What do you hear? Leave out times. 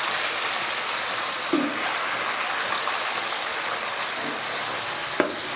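Turmeric fish head curry simmering in a wok on the stove, a steady bubbling hiss, with a few short knocks.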